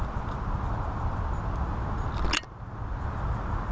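Handling noise while a freshly caught bass is unhooked over the boat: a steady low rumble with a light click at the start and one sharp knock about two and a half seconds in.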